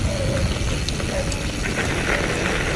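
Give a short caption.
Wind buffeting the action camera's microphone with the rumble of mountain bike tyres rolling downhill over grass.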